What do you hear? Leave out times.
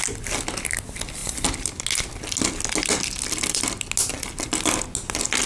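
Crunchy soap being crushed and broken apart by hand: irregular sharp crackles and snaps, now and then thickening into spells of dense crackling.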